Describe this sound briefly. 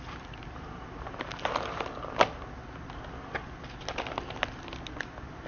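Paper rustling and crackling with scattered light clicks as the pages of a Bible are leafed through to find a passage.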